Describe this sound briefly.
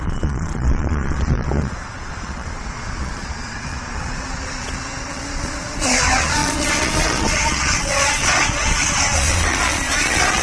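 Goblin 700 electric RC helicopter spooling up.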